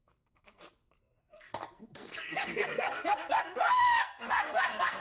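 Loud laughter from one person, starting about two seconds in and running on as a quick, uneven string of laughs.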